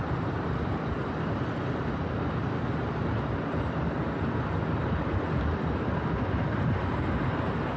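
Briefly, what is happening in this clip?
Roll-off garbage truck's diesel engine running as it pulls out of the yard.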